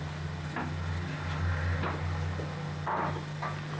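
Small toy doll's pushchair rolled along a carpeted hallway: a low rumble from its wheels, with a few light knocks and a short clatter just after three seconds.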